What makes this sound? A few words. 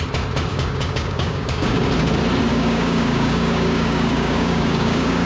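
snow blower engine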